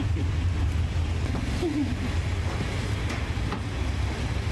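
A steady low rumble, with a few faint knocks of a cleaver slicing beef on a wooden cutting board.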